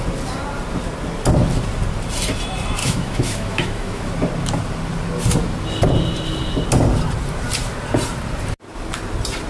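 Heavy cleaver chopping cobia into steaks on a wooden log chopping block: a sharp chop every second or two, each knocking into the wood, over background voices.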